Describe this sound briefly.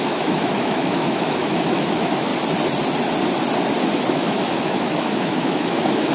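Rapids of a fast mountain river rushing over boulders: a steady roar of white water.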